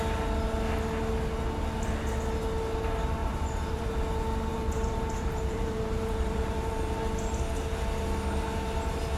Amfreville-sous-les-Monts, France - Poses sluice
The sluice door opening, letting go a boat inside the sluice.